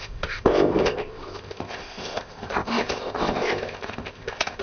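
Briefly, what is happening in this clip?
Camp gear being unpacked: a soft bag and pouch rustling.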